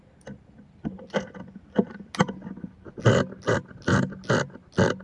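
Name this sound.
air rifle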